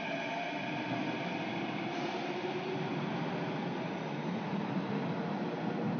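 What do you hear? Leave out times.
Athens Metro train pulling out of the station and running off into the tunnel.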